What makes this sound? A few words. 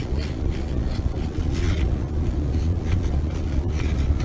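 calligraphy brush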